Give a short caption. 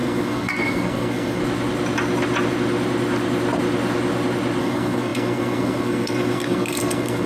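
A ratchet driving a tap through the threaded head-bolt holes of a cast-iron Caterpillar 1693 engine block, clicking now and then as it is worked back.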